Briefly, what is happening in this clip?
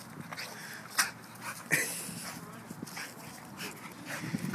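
A pit bull-type dog making short, irregular sounds while nosing and digging at a hole in the lawn.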